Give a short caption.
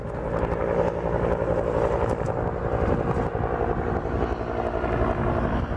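Firefighting helicopter flying past with a water bucket slung on a long line.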